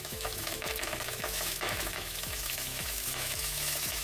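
Fresh, moist pirandai (adamant creeper) stems dropped into hot sesame oil in an iron kadai, sizzling and crackling hard with many sharp pops as the wet green stems hit the oil.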